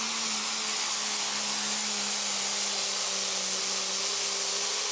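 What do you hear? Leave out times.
John Deere super stock pulling tractor engine.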